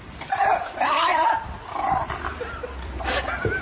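A dog vocalizing: a few loud, wavering calls about half a second to one and a half seconds in, then a shorter one around two seconds in.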